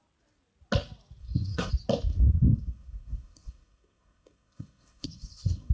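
Dull thumps and rustling close to the microphone, as of someone walking past right by it: one group of uneven thumps about half a second in, and a few more near the end.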